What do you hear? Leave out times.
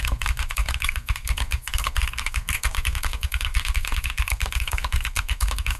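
Continuous fast typing on a Heavy Pare65 mechanical keyboard fitted with KPR Black Cherry Pie switches and Domikey Snaake Chaser keycaps: a dense, unbroken run of keystroke clacks.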